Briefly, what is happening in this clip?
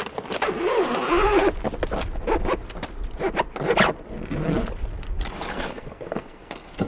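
Zipper on the travel cover of a roof-rack-mounted vehicle awning being pulled open in a few separate pulls, with rustling of the cover.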